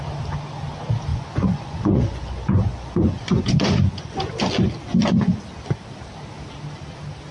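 A quick irregular run of about a dozen knocks and thumps, from about one and a half to five seconds in, as a fox scuffles after a tennis ball in its wire-mesh pen.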